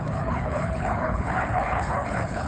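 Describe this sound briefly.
A dog vocalizing on and off over a steady low rumble.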